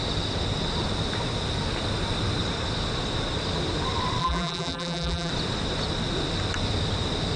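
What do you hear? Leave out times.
Insects, crickets by the sound of it, chirping in a steady high chorus over a low background rumble.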